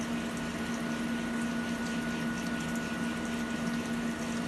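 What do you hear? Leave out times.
CNC lathe turning a large spinning metal part under flood coolant: a steady hiss of spraying coolant over the constant hum of the spindle drive.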